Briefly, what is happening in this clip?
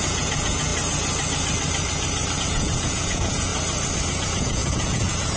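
Ruston diesel shunter idling steadily, its engine providing the vacuum that drives the turntable's vacuum motor as the turntable turns.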